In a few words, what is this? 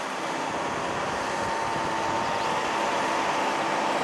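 motor vehicle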